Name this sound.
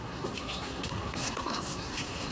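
tennis ball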